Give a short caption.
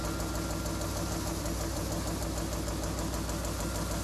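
CNC punch press rapidly punching rows of slotted holes in a stainless steel sheet: a steady, fast stream of punch strokes over the machine's low hum.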